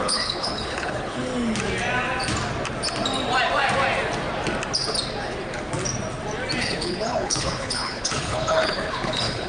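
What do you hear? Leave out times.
Basketball bouncing on a hardwood gym floor as it is dribbled, with voices from the crowd and players going on throughout in the echoing gymnasium.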